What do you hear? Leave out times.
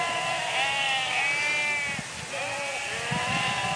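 A flock of sheep bleating, many calls overlapping one another continuously, with a few low rumbles.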